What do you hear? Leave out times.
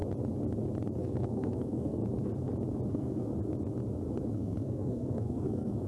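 Pukguksong-2 solid-fuel ballistic missile launching: the rocket motor's roar starts abruptly and runs loud and full.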